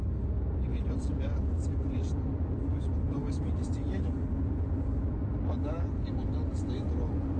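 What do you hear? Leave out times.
Steady low rumble of road and engine noise inside a Chery Tiggo 8's cabin at highway speed on a smooth road, with scattered light ticks. The recording was made to show the vibration that sets in from about 80 km/h, a common complaint among Tiggo 8 owners.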